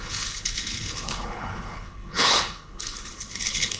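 Fillet knife slicing along a pompano's backbone on a plastic cutting board: faint scratchy scraping with small ticks as the blade works over the bones. About two and a half seconds in there is one louder, short hissing sound.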